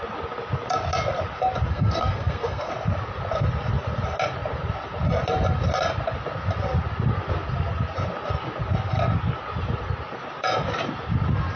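Prestige induction cooktop running with a steady high whine, while steel cookware and a steel plate clink sharply now and then as they are handled and set on the pot.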